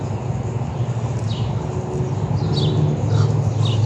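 Birds chirping: short, high, downward-sliding calls repeating every half second to a second, over a low steady hum.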